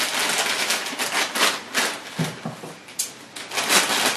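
Clear plastic bag crinkling and rustling as it is pulled at and handled, busiest in the first two seconds, then sparser crackles, with a sharp scissor snip into the plastic near the end.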